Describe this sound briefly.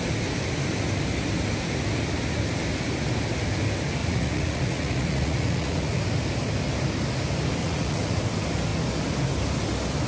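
Loud, steady rush of river water pouring over a weir's spillway and tumbling through rocky rapids.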